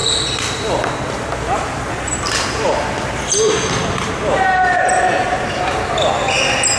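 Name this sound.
badminton racket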